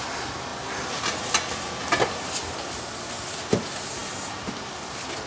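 Scattered knocks and clinks of a cooking pot and metal serving tray being handled as a pot of chicken maqluba is turned over onto the tray. The loudest, duller knock comes about three and a half seconds in.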